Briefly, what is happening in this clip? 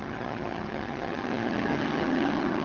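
A motor vehicle passing by.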